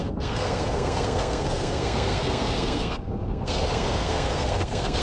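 Snowboard sliding fast over packed snow, with wind buffeting a camera mounted on the board: a loud, even rushing and scraping hiss that cuts in sharply and drops away briefly twice.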